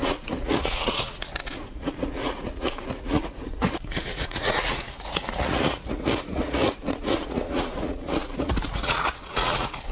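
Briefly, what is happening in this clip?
Close-miked biting and chewing of soft, snow-like ice: dense, continuous crunching and crackling of packed ice crystals.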